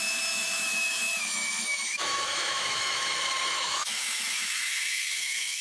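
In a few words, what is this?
drill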